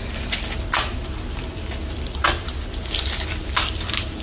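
Small plastic zip bags of diamond-painting drills set down one after another on a cloth: faint crinkles with about four sharp ticks, a second or so apart.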